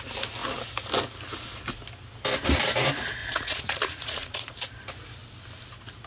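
Hands handling a spiral-bound planner and paper stationery: faint rustling of paper with scattered light clicks and taps, a little louder about two and a half seconds in.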